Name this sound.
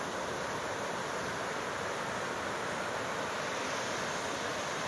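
floodwater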